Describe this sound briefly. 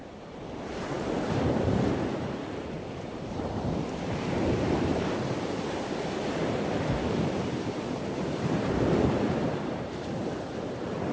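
Ocean surf: waves break and wash in.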